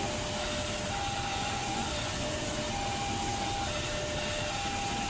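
Railway level-crossing warning alarm sounding a two-tone high-low signal, each tone lasting just under a second, over the steady rumble of a KRL commuter electric train running across the crossing.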